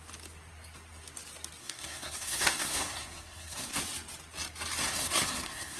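Plastic packaging crinkling and rustling as it is handled and opened, in irregular bursts that grow busier and louder about halfway through.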